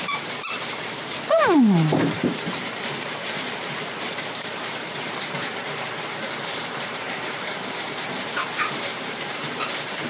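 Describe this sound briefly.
A squeaky dog toy being chewed by toy poodles.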